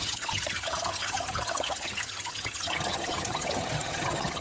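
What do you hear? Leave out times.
Water trickling and splashing steadily from a culvert pipe onto rocks, with a soft plastic water bag held under the flow to fill it.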